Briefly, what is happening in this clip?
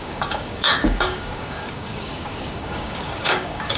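Sheet-metal blower housing and recoil starter of a Briggs & Stratton 5 hp engine being handled and lifted off by hand.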